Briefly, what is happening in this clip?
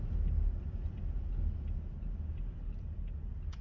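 Steady low rumble of a car's tyres and engine heard from inside the cabin while driving on wet roads.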